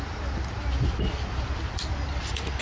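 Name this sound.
handling clicks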